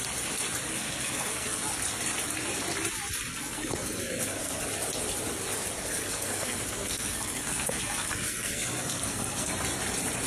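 Steady rain falling on floodwater that covers a narrow lane, with overflow from clogged gutters running through it. Two single sharp taps come about three and a half and seven and a half seconds in.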